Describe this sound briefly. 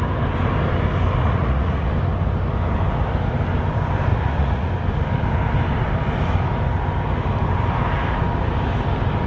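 Steady low drone of ship engines and harbour machinery across the water, with a faint steady whine.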